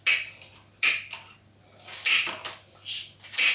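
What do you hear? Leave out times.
Pruning shears snipping red dogwood stems.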